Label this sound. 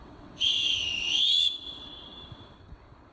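whistle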